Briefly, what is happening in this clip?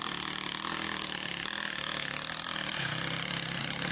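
Enduro dirt-bike engine running as the bike is ridden over a rough trail.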